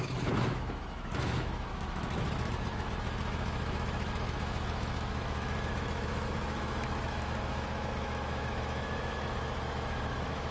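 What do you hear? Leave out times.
Briggs & Stratton Vanguard engine electric-started on choke.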